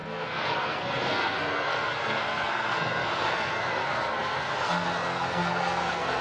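Fixed-wing aircraft engines running, a loud steady rushing noise that comes in sharply at the start, builds over about a second, then holds.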